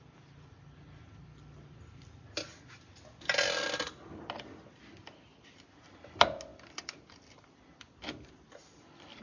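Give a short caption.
Needle-nose pliers and the steel parts of an automatic 4x4 locking hub being worked apart: scattered light metal clicks and clinks, with a few brief scraping rattles as parts slide.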